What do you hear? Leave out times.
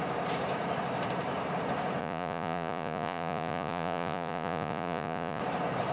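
Steady drone of a KiHa 183 series diesel railcar's engine and running gear, heard from inside the passenger car, with a few faint clicks.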